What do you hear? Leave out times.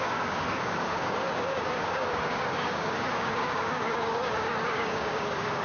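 Wild bees buzzing around their hive, several at once. The wingbeat hum wavers up and down in pitch and swells and fades as individual bees fly close and away.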